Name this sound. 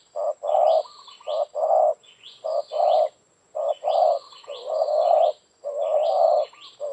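spotted dove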